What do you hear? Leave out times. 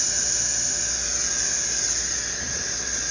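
MIG welding arc from a Blue Demon BLUEARC 140MSI 110 V inverter welder crackling and sizzling steadily as a full bead is run on a 3/16 in steel T-joint.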